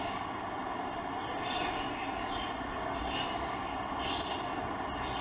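Steady background noise with a low hum and a faint hiss, no clear single event.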